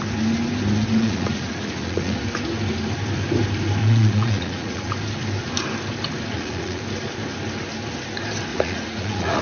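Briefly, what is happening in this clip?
Steady room background with a continuous low hum and a few faint, sharp clicks.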